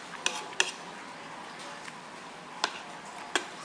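Cutlery clinking against a plate during a meal: four sharp clinks, two close together near the start and two more near the end, over steady background noise.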